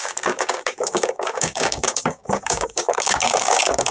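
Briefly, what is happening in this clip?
Stiff clear plastic packaging tray crackling and crinkling in the hands, in irregular bursts of rustling with sharp clicks, as an action figure is worked out of it with some difficulty.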